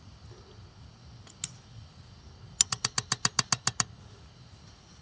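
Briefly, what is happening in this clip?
A metal spoon clinking against a stainless-steel coffee pot (džezva) as coffee is stirred. There are a few single clinks.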